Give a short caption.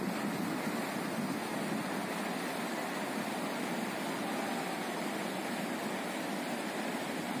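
River rapids rushing over rocks: a steady, unbroken rush of water.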